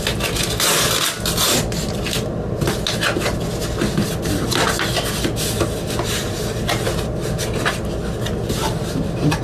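Cardboard shipping box being handled and opened by hand: irregular scraping and rubbing of cardboard with scattered sharp clicks and taps.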